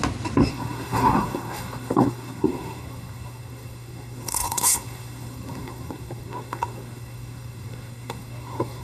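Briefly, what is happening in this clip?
Soldering relays onto a refrigerator control board: faint scattered taps, scrapes and clicks as the soldering iron tip works the pins and the board is handled.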